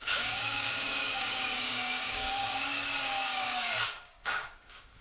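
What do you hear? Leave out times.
SnapFresh 20V cordless drill on speed 2 boring a 1/2-inch hole in a wooden beam.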